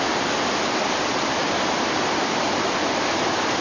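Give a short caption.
Loud, steady rush of whitewater rapids, with no distinct strokes or splashes standing out.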